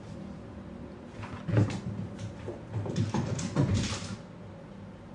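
Knocks and scuffling on a hardwood floor as a cat scrambles after a thrown toy: a thump or two about one and a half seconds in, then a busier patch of knocks and scrabbling around two and a half to three and a half seconds in.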